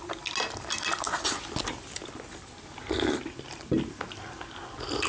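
People chewing steamed momo dumplings dipped in sauce, with slurps around the middle and near the end and a few sharp clicks of chopsticks against steel plates.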